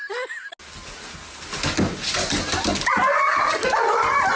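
A dog making high, wavering cries from about three seconds in, after a stretch of rustling and knocks.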